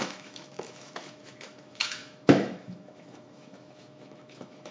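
Plastic shrink-wrap crinkling and tearing as it is pulled off a cardboard trading-card box, with a louder rustle about two seconds in and a sharp thump half a second later, then quieter handling.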